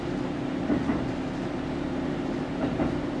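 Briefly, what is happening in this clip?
Running noise heard inside a JR Taketoyo Line train carriage at speed: a steady drone from the running gear.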